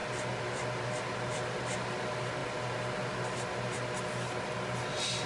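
Alcohol marker strokes scratching lightly across a coloring-book page, short and irregular, with a louder stroke near the end, over a steady low hum.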